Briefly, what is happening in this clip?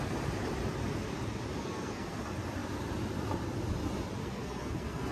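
Sea surf washing against the coast.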